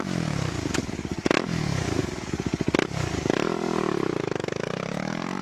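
A 2007 Yamaha WR250R's single-cylinder four-stroke engine, through an FMF PowerCore 4 Hex muffler, takes several sharp throttle blips, each starting with a crack and falling back. Then it pulls away, its pitch rising steadily over about two seconds.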